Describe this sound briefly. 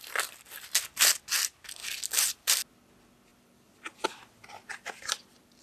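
A rag rubbed hard over small metal bike brake parts.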